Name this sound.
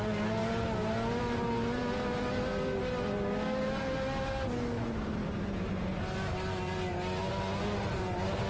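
race car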